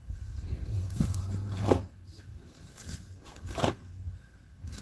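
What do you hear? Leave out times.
Loose garden soil being filled into a planting hole around a bare-root sapling: faint, irregular crunching and scraping strokes as the earth is moved in.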